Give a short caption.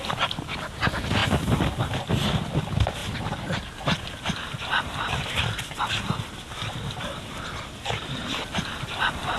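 Two dogs playing in deep snow, giving short scattered yelps and whines.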